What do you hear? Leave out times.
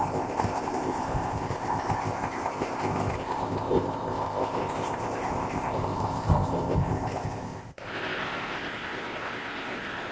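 Muddy floodwater rushing steadily over a submerged bridge, a continuous sound of fast-flowing water.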